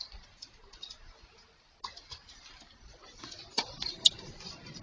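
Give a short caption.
Tennis balls bouncing and being struck on an outdoor hard court.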